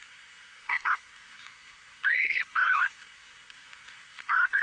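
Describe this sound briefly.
Snow goose goslings calling close-up while feeding.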